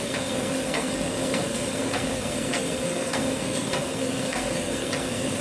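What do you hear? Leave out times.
A 5.25-inch floppy drive formatting a 360K diskette.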